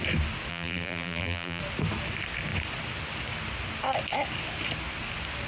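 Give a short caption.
Purple slime being stretched and squeezed by hand, giving off irregular sharp wet clicks and crackly pops from trapped air.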